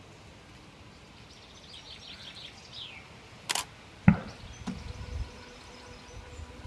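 A DSLR's shutter clicks once about three and a half seconds in, and a sharp knock follows half a second later. Faint bird chirps come just before, and a faint steady hum runs through the last couple of seconds.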